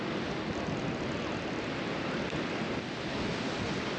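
Strong wind buffeting the microphone: a steady rushing noise.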